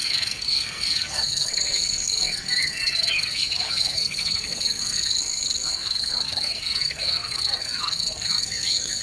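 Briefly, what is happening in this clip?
Pond chorus of frogs, insects and birds.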